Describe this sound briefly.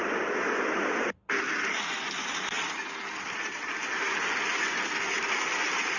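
Loud, steady hiss of heavy rain and rushing floodwater.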